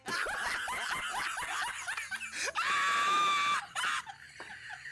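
A high-pitched scream, held steady for about a second midway, amid a run of shorter squealing cries.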